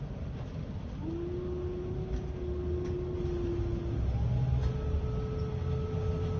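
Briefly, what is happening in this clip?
Volvo 7900 Hybrid city bus under way.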